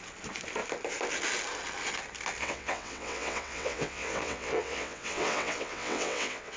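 Bubble wrap crinkling and crackling as a wrapped box is handled and worked out of a cardboard shipping carton, with irregular sharp crackles over a rustle.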